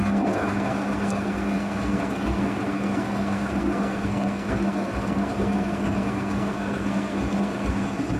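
Daewoo DWD-FT1013 front-loading washing machine running, with a steady motor hum and water swishing in the drum as it turns. The hum starts abruptly and stops about eight seconds in.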